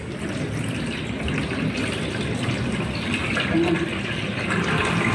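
Liquid trickling and splashing as a cooled boiled bran mixture is worked through a cloth strainer into a basin.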